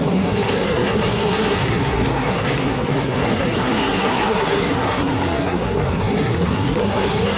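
Double-stack intermodal train's loaded well cars rolling past at steady speed: a constant rumble and clatter of steel wheels on rail, with a thin steady wheel squeal over it.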